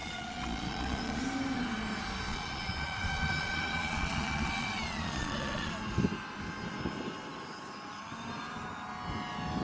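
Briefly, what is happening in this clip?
Multirotor drone's electric motors and propellers whining in flight: several steady pitches that rise and fall together as it manoeuvres.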